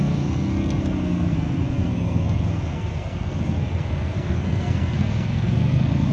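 Quad-bike (ATV) engines running hard as the machines wade through a muddy bog, the engine pitch rising and falling with the throttle. The engines ease off about halfway through and pick up strongly again near the end.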